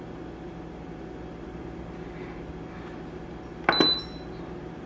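Joyoung rice cooker's control knob clicking twice about four seconds in, followed by a short high beep from the cooker as a cooking mode is selected. A low steady hum runs underneath.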